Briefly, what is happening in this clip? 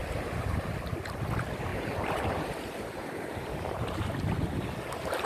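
Shallow sea water sloshing and small waves lapping around someone wading out, with a few light splashes, under wind buffeting the microphone.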